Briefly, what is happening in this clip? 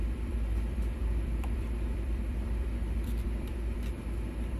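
Steady low rumble with a hiss of background noise.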